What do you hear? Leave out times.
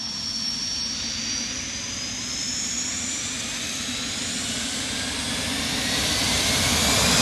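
Dassault Falcon 900EX's three Honeywell TFE731 turbofan engines spooling up for takeoff with a whine that rises in pitch.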